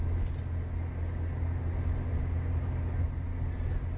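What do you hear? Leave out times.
Alexander Dennis Enviro400 MMC double-decker bus heard from inside the passenger saloon while cruising at speed: a steady, loud low rumble of engine drone and road noise.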